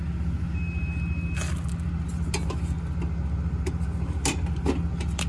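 Vehicle engine idling with a steady low hum, with a few sharp clicks and knocks and one short high beep about half a second in.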